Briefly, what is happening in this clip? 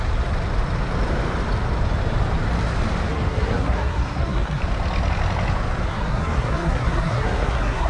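Steady road-traffic noise with the low rumble of a Honda ADV scooter's engine as it creeps through congested city traffic.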